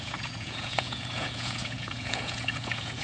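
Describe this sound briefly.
Herd of wild boar feeding: a dense, steady run of small crunches, clicks and knocks as they root through food.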